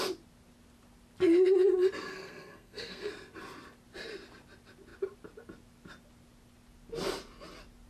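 A woman crying: a voiced sob about one and a half seconds in, then broken, breathy crying breaths in short bursts with pauses between them.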